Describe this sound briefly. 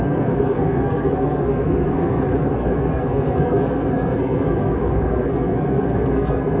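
Steady in-flight cabin drone of an Airbus A321 airliner: jet engine and airflow noise, with an even hum running through it.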